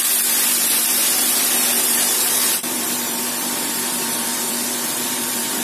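Wheat-flour batter fritters sizzling in hot oil in a steel pan: a steady frying hiss, with a brief click about two and a half seconds in, after which it is a little quieter.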